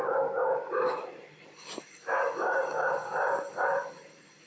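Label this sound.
animal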